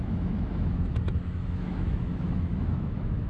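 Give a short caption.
A 100cc motorcycle engine running at a steady riding speed, heard from the rider's seat.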